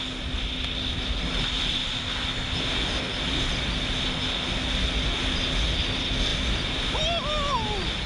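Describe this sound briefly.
Jet ski engine running at speed, with water and wind rushing past.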